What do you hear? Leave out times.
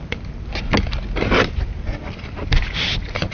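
Handling noise close to the camera: scattered rustling, scraping and knocking as a person moves about.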